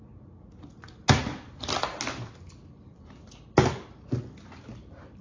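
A plastic water bottle being flipped and landing on a kitchen countertop: two sharp thuds about two and a half seconds apart, with softer crackling and clicks between them.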